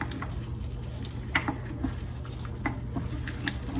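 A spoon stirring a thick tomato-and-bean mixture in a lined slow cooker: wet squishing with scattered light clicks and taps.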